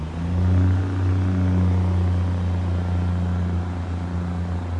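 Class 143 Pacer diesel multiple unit pulling into the platform, its underfloor diesel engine running with a steady low drone.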